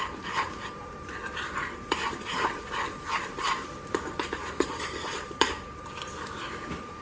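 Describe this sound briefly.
Metal spoon stirring chocolate cake batter in a ceramic bowl, clinking and scraping against the sides in quick runs of taps.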